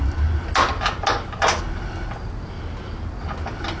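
Carriage bolt being fitted through the handle bracket of a Troy-Bilt StormTracker 2890 snowblower: three sharp metal clicks in the first two seconds, then a few fainter ticks, over a low steady hum.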